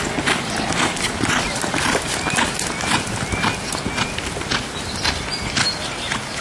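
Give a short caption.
Hoofbeats of a reining horse being worked, a steady run of short knocks.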